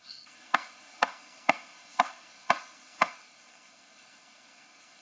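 Six sharp knocks on wood, evenly spaced about two a second, each with a short ring.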